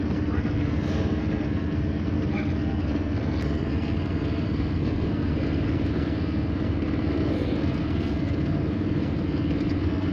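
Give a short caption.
Steady engine drone and road noise heard from inside a moving vehicle, a constant hum that holds one pitch.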